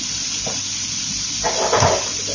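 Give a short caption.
Pork cubes frying in a pan, a steady faint sizzle as the fat starts to render.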